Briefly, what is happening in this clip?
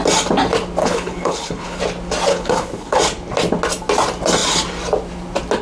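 A metal spoon stirring chopped vegetables in a stainless steel pot, clinking and scraping against the pot's sides in quick, irregular knocks.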